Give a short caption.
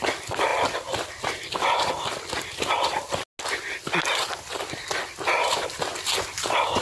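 A trail runner's footsteps on a dry dirt trail, a steady run of quick footfalls.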